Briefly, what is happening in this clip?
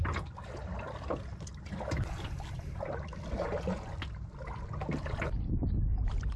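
Kayak paddling: a double-bladed paddle dipping and pulling through lake water in uneven strokes, with splashes, drips and a few sharp knocks.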